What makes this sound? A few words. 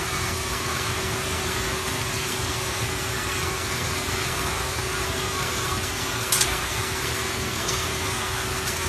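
machinery hum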